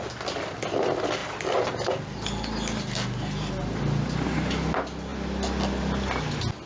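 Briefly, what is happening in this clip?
Wooden toy crane parts knocking and clicking together as they are fitted by hand.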